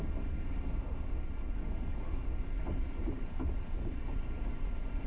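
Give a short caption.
Passenger train carriage running along the track, heard from inside the coach.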